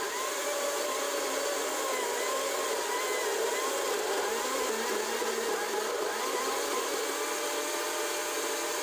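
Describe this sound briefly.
Greenworks Commercial battery chainsaw with a 36-inch bar and .404 chain cutting through a large log: a steady electric motor whine mixed with the chain chewing wood, its pitch wavering slightly as it labours under heavy load. The big .404 chain is taxing the saw.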